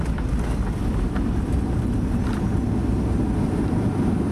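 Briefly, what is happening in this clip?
Steady cabin noise inside a Boeing 737-800: the CFM56-7B engines and airflow make an even low rumble with a faint steady hum.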